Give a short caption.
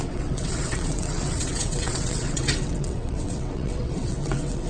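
Dry powdery crumbles squeezed and rubbed between bare hands, giving soft scattered crunches and gritty rubbing, over a steady low background rumble.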